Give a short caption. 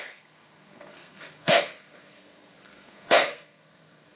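High-voltage spark discharges in water (the Yutkin electrohydraulic effect): a capacitor fed from a 6 kV transformer fires through a spark gap and electrodes in the water, giving sharp cracks.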